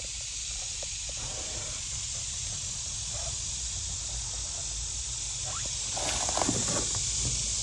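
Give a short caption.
Steady high hiss of an insect chorus, with scattered clicks and rustles of handling and steps in tall grass.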